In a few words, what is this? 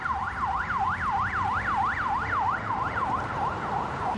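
siren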